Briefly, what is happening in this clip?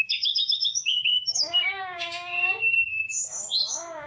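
Brown-chested jungle flycatcher singing: bursts of quick high chirps and whistled notes broken by short pauses.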